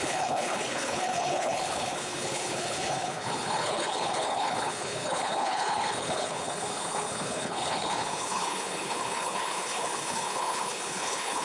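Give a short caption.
Vertical lathe turning a grey cast iron V-belt pulley: the machine's steady hum under the rasping hiss of the cutting tool shaving the cast iron. The sound shifts abruptly several times.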